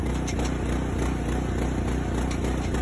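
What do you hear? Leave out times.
Engine-driven hydraulics running steadily as the chains of a live log deck carry a log.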